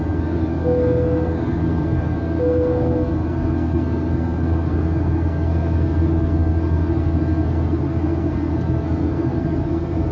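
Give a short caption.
Steady cabin drone of a Boeing 737-800 in flight, heard from inside the cabin: its CFM56 turbofan engines and the airflow make a deep rumble with a few faint steady whining tones.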